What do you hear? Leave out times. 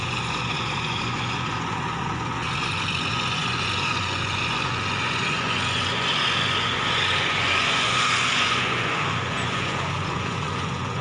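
Diesel engines of a JCB 3DX backhoe loader and a Sonalika DI 60 tractor running steadily.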